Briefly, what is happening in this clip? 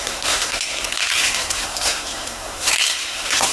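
Footsteps crunching through dry fallen leaves, with twigs crackling and brush rustling as a long dry pole is dragged through the undergrowth.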